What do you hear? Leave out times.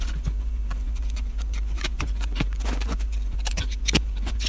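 Small metal hardware and tools clicking and tapping on the bench as a power-supply case is assembled by hand: irregular light clicks over a steady low hum.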